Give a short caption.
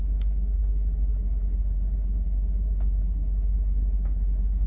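Steady low rumble of a 1971 Dodge Challenger convertible on the move, road and engine noise heard from inside the car.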